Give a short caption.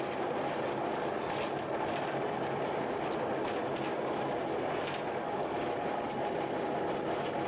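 Small narrow-gauge rail vehicle rolling along the track: a steady hum with wheels clicking over the rail joints.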